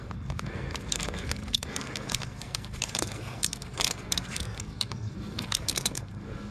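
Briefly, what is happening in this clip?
Metal tree-climbing hardware, carabiners and rope devices on the harness, clinking and jingling as it is handled, in many irregular clicks with some rustling.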